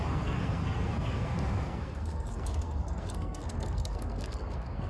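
Low rumble of wind on the microphone, with short high bird chirps repeating about twice a second at the start. From about two seconds in, light irregular metallic clicking and jingling.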